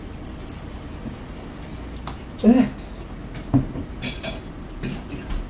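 Cutlery and dishes clinking as a meal is eaten: a fork working in a salad bowl and things being set down on the table, giving a series of light clicks and knocks. A short vocal sound, louder than the clinks, comes about three seconds in.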